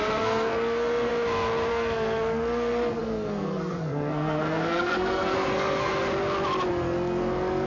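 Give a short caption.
Silva Stryker kit car's engine under racing load, heard from the open cockpit: the note climbs slowly through each gear and drops sharply at each change or lift, several times, with a few short bursts of tyre squeal. The car is running with a serious misfire, which the driver puts down to carburation trouble from a faulty fuel pump.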